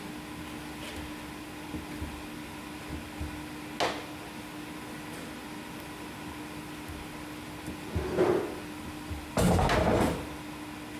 Young Rui Zhen 舊永瑞珍 - Kneading the dough
Baker kneading the dough. 師傅包揉麵團